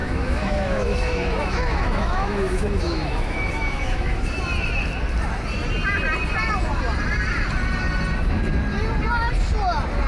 Heping Park, 虹口區 - soundwalk
Walking to and from the crowd, Many sound play area facilities, Train rides, Binaural recording, Zoom H6+ Soundman OKM II
Shanghai, China, 23 November 2013